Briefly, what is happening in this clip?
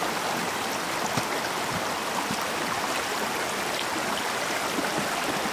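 Shallow floodwater running steadily over a stony road, with a few brief splashes and knocks.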